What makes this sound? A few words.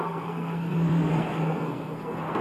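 traffic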